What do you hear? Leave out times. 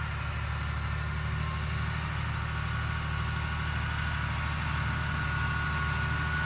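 John Deere 8530 tractor's diesel engine running steadily under load while pulling an 11-shank V-ripper subsoiler.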